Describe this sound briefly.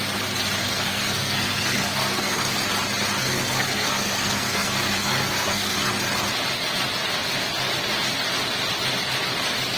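Electric braiding machine running steadily, its bobbin carriers circling to braid silk cord: a dense, even mechanical whirr.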